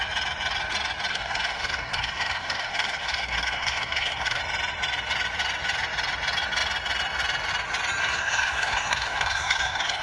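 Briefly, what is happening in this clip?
Model railroad locomotives running on the layout track: a steady mechanical whine with wheel and rail rattle.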